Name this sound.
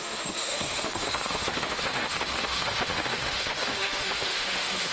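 quadcopter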